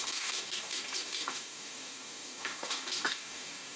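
Plastic trigger spray bottle spritzing water onto hair in a quick run of about ten short sprays, then a few more about three seconds in.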